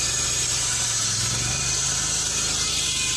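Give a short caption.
Forklift engine running steadily with a low hum and a high hiss.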